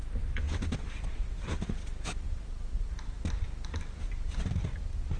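Scattered sharp clicks, about eight at irregular intervals, over a low steady rumble.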